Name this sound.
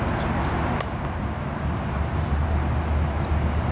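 tennis racket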